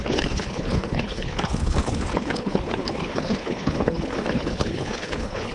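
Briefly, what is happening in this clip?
Mountain bike riding over rocky, loose singletrack: tyres crunching over stones and the bike rattling with constant small knocks and jolts, over rushing wind noise.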